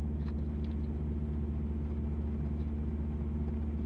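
Idling truck engine: a steady low hum that holds unchanged throughout, with a faint click about half a second in.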